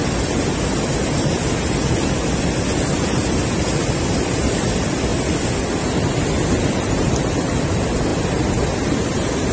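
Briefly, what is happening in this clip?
Steady rush of river water pouring over a low concrete weir.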